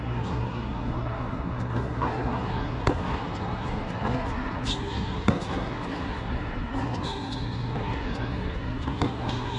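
Tennis rally on an indoor hard court: sharp knocks of racket strikes and ball bounces at irregular intervals, with a few short high squeaks of sneakers on the court, over a steady low hum.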